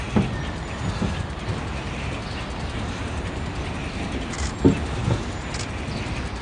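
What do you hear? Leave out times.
Bicycle rolling over a wooden plank boardwalk: a steady low rumble from the tyres on the boards, with a few short knocks.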